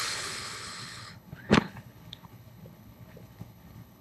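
A long breath blown out through pursed lips, fading away over about a second, then a single sharp click.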